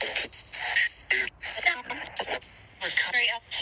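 Spirit box sweeping through radio stations: choppy fragments of radio voices and static, cut every fraction of a second by clicks. The investigators take the fragments for whispered answers from a spirit, "It was big" and "You left out".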